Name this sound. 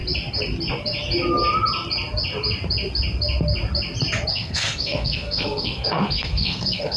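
chirping animal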